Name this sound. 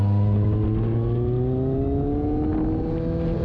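motorcycle engine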